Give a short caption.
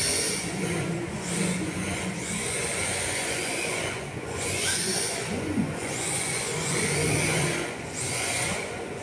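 Electric motors of two RC drift cars whining in repeated bursts.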